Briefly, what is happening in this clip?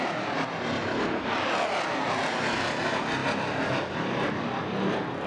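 Jet noise from a McDonnell Douglas F-4 Phantom II's twin J79 turbojets as it flies past overhead.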